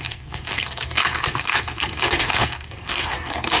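Plastic packaging around a sticker order being handled and opened, crinkling irregularly in quick bursts.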